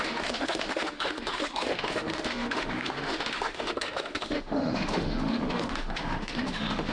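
Pigs squealing and grunting loudly and without a break, with many short knocks and clatters mixed in.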